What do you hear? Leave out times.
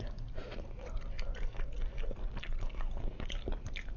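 Close-miked eating sounds: wet chewing, lip smacks and sucking as meat is picked off a spicy braised rabbit head, with sharp clicks now and then.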